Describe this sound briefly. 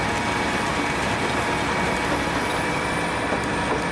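Cold milling machine running under load, its milling drum grinding up asphalt and its engine running steadily, with milled material pouring off the conveyor into a dump truck.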